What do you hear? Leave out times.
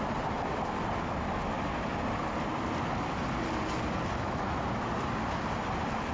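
Road traffic passing an intersection, a steady rush of tyres and engines.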